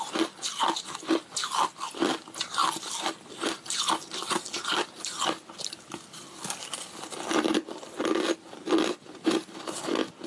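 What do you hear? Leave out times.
A person chewing a mouthful of shaved and crushed ice.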